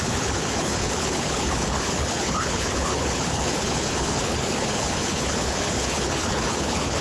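Steady rushing of flowing water, an even noise with no rhythm and no change in level.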